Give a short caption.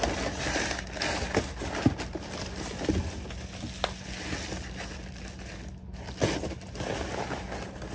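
Bubble wrap crinkling and rustling as it is pulled out of a cardboard shipping box.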